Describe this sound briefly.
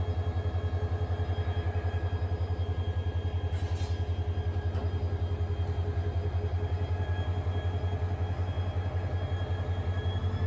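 Diesel engine of KTM Class 25 shunting locomotive 25204 running at close range.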